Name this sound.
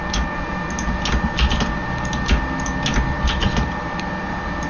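computer keyboard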